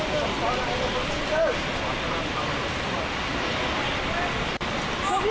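Open-air football match ambience: voices calling out across the pitch and touchline over a steady background noise, with a louder rising shout near the end.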